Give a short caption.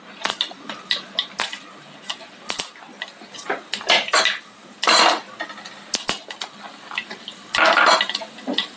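Mustard and fenugreek seeds spluttering in hot coconut oil in a pan: irregular sharp pops and crackles, with a couple of short denser bursts, over a faint sizzle of the oil.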